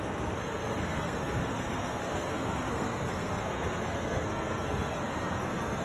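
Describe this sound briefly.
River water rushing steadily: an even, unbroken hiss that holds the same level throughout.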